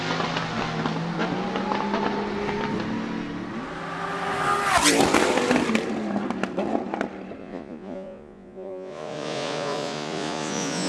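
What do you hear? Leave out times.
Lamborghini Huracán Super Trofeo race cars' 5.2-litre naturally aspirated V10 engines on track, the engine note climbing and falling through the gears as they drive past.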